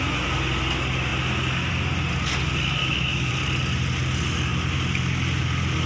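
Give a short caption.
A vehicle engine idling close by, a steady low hum.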